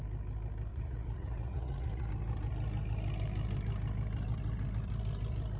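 Car engine idling close by: a steady, low rumble.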